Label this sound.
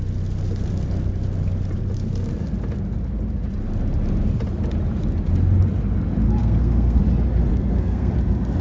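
wind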